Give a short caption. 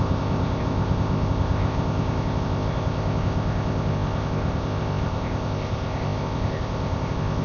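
Grob G109B motorglider's 100 hp FADEC-controlled Rotax 912 four-cylinder engine and constant-speed MT propeller running steadily in flight, heard inside the cockpit as a loud, even drone with several fixed tones that do not change.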